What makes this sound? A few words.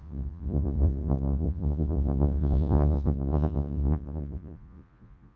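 wind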